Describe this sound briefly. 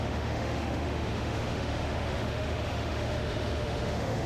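Van's RV-9A light aircraft's piston engine and two-blade propeller powering up for takeoff.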